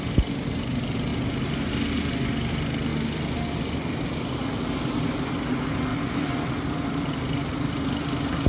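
Volvo EC290BLC excavator's diesel engine running steadily as it digs and swings a bucket of dirt over a dump truck. Two brief sharp knocks stand out, about half a second in and again near the end.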